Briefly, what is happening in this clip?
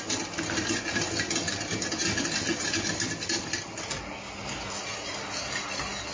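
Wire whisk beating cornflour slurry in a ceramic bowl, its wires clicking and tapping rapidly against the sides.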